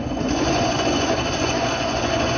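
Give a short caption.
Benchtop mini milling machine running: the spindle motor spins up.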